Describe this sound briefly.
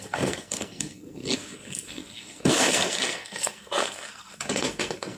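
Clear plastic packet crinkling and rustling as it is handled.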